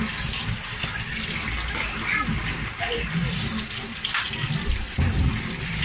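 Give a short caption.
Kitchen tap running into a plastic tub of kale in a stainless steel sink, with hands swishing and splashing the leaves as they are rinsed. Occasional sharp knocks.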